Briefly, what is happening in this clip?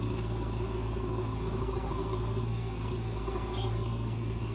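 Diesel engines of a JCB 3DX backhoe loader and a farm tractor running steadily while the backhoe digs and loads soil, a continuous low drone.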